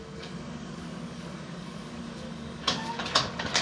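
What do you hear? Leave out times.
Volvo EC210BL long-reach excavator's diesel engine running steadily under load while the arm trims the slope.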